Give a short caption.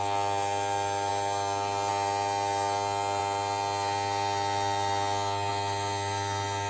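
Wahl 9243-4724 corded hair clipper running with a steady buzz as its blade is run through forearm hair.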